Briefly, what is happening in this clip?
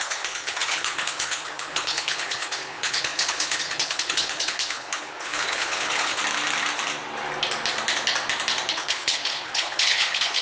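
Aerosol can of neon pink spray paint shaken hard, its mixing ball rattling in rapid clicks to mix the paint before spraying. The rattling comes in several long bursts with short pauses between them.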